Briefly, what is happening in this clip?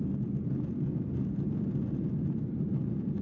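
Steady drone of a Boeing 737-800's CFM56-7B jet engines and airflow heard from a rear seat inside the cabin, during the climb after takeoff.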